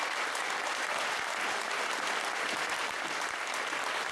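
Audience applauding steadily, a dense patter of hand claps welcoming a boxer as he is introduced.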